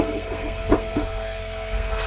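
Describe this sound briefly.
Steady low electrical hum with two faint steady tones above it, and a few faint soft ticks scattered through it.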